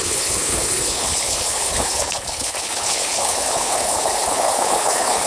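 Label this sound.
hose water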